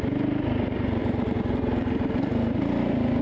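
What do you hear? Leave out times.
Coleman CT200U mini bike's small single-cylinder engine running under throttle while riding.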